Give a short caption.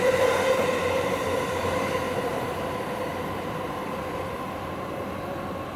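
Yamanote Line electric commuter train accelerating away.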